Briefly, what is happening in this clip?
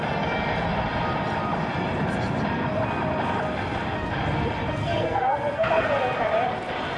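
Jet engine noise from a formation of four JASDF F-15 twin-engine fighters flying past.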